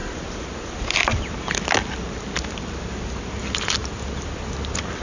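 Crab shells cracking and crunching as crab curry is eaten: two sharp cracks about one and two seconds in, then a few fainter clicks.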